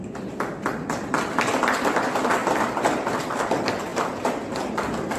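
A small group applauding by hand: scattered claps start about half a second in, thicken into steady applause, and thin out near the end.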